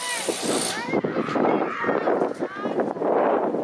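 Children and adults shouting and calling out during a youth football game, with many short, high voices rising and falling over a steady babble. A brief hiss sits over the voices in about the first second.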